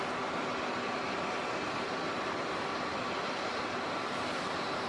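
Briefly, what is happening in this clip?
Long-range fog cannon (mist cannon dust suppressor) running: its large fan blowing out a plume of water mist, a steady whir with a few held tones over a hiss.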